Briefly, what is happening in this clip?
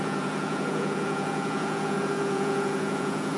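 5-axis CNC wood router's spindle running steadily while its cutter mills a round wooden workpiece: several steady whining tones over a noisy cutting hiss.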